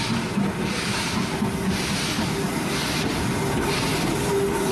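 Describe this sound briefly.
BR Standard Class 4MT tank locomotive 80097 moving off with its cylinder drain cocks open, hissing steam.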